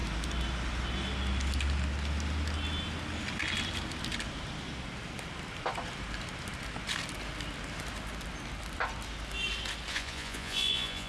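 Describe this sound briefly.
Dried palm leaves and sticks being pushed into a clay stove and set alight: rustling kindling with scattered sharp snaps and crackles as the fire catches.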